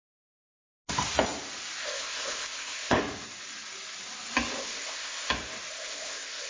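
Chopped purslane and grated coconut sizzling in a nonstick frying pan as a spatula stirs them. The sizzle starts abruptly about half a second in, with several sharp knocks of the spatula against the pan.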